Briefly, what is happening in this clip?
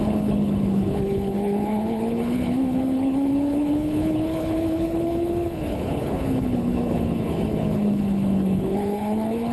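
Race car engine under load on a track, climbing in pitch as it accelerates down each straight and falling away as the driver lifts for the turns.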